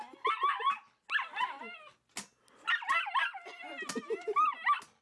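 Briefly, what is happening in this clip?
Frightened dog yelping and whining in high, wavering cries, in several long bouts with short breaks between them.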